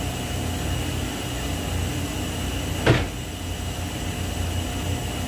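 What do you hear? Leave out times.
Table saw running.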